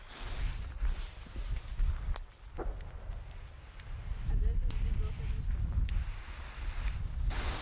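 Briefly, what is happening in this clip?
Tropic Exploder 4 P1 firecrackers, each with 4.5 g of net explosive mass, going off one after another with several sharp bangs, unusually loud for their class.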